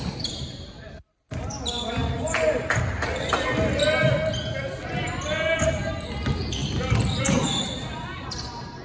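A basketball bouncing on a hardwood gym floor during play, with voices from the court and stands echoing in the hall. All sound drops out briefly just before one and a half seconds in.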